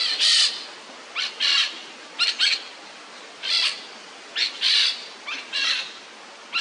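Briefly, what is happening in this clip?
Peach-fronted parakeets calling.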